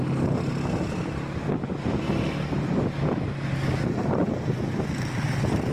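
Small motorcycle engine running at a steady speed with a steady low drone, heard from the bike while riding through street traffic, with wind buffeting the microphone.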